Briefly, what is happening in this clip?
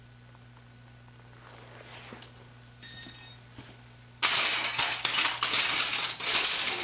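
Heavy Wesco leather boots stomping and grinding on the smashed remains of a 1980s word processor: plastic casing, keyboard keys and metal parts cracking, crunching and clattering.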